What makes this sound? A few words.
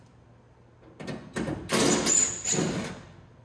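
impact driver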